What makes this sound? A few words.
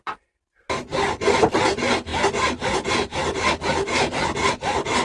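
file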